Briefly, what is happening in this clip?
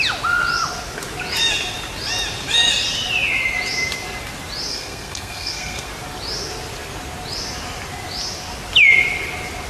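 Several birds calling.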